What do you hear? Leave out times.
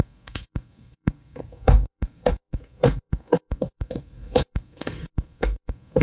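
Plastic LEGO bricks clicking and tapping as they are handled and pressed together.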